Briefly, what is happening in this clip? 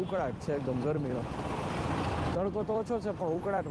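A motorcycle engine running steadily while being ridden through busy street traffic.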